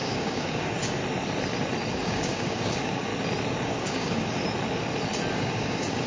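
Hot-air balloon's propane burner firing: a steady, unbroken rushing noise.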